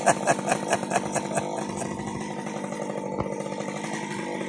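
Chainsaw idling steadily, with a rapid uneven pulsing over the first second or so that settles out.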